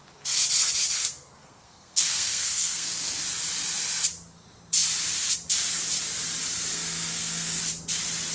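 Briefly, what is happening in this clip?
Compressed-air paint spray gun hissing as it sprays paint onto car body panels.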